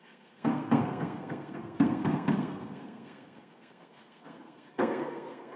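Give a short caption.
Panel-beating hammer blows on a pickup's steel rear fender, knocking out dents. The blows come in three runs.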